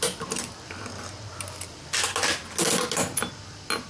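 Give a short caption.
Steel parts of a ZF 16S151 truck gearbox clinking and knocking as they are handled and set down during teardown.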